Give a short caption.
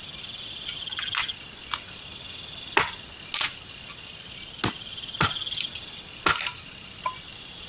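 Wood being chopped.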